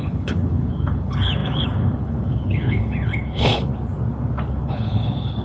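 Small birds chirping in short, faint calls several times, with a held high note near the end, over a low steady background hum. A brief soft puff of noise about three seconds in.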